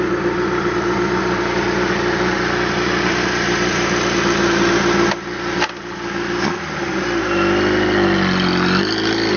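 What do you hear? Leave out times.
Kawasaki Z1's air-cooled inline-four running through a PAMS 4-into-1 collector exhaust.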